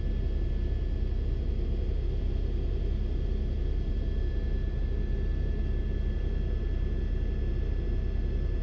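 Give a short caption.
Helicopter in flight, heard from inside the cabin: a loud, steady low rotor drone under broad noise.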